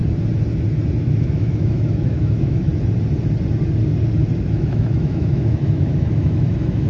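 Steady low rumble inside an airliner cabin in flight: jet engine and airflow noise heard from a window seat.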